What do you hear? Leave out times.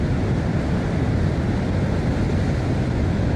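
Sea surf washing steadily against a rocky shore, a continuous rush of waves with no single loud breaker standing out.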